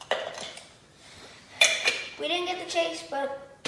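A metal Funko Soda collectible can and its vinyl figure being handled: a short scrape near the start and a sharper clink a little before two seconds in.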